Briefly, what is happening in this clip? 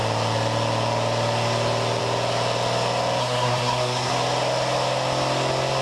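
Lycoming AEIO-540 fuel-injected, air-cooled six-cylinder aircraft engine running under load on a dynamometer. Its speed climbs slowly and holds.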